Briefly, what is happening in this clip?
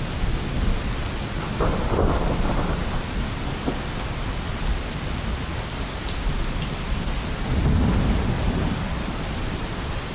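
Steady rain with rolling thunder.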